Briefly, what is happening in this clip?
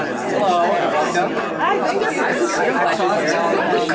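Many people talking at once: overlapping conversations of a group split into small discussions around a room.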